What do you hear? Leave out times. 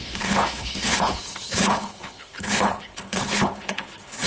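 Chef's knife dicing a large onion on a wooden cutting board.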